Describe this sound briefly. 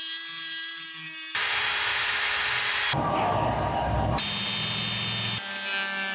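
High-speed rotary tool cutting and grinding a small metal screw, a steady motor whine that changes pitch with each short clip.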